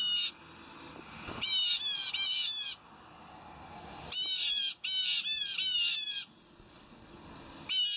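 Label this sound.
blue jay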